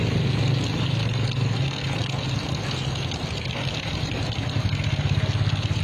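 Water spraying from a garden hose and splashing onto wet concrete, an even hiss, over a steady low mechanical hum that takes on a faster pulsing beat in the last couple of seconds.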